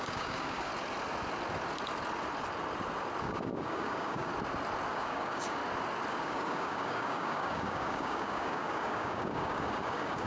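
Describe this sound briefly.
Steady road traffic noise, the continuous hum of cars and trucks driving past on the street.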